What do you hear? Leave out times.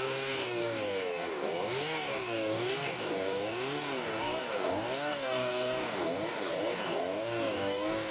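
Petrol chainsaw, a small two-stroke engine, cutting through a tree trunk, its pitch rising and falling as the chain loads up in the wood.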